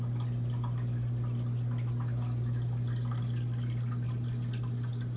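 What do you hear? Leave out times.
Aquarium pump humming steadily, with faint scattered drips and trickling of water in the tank.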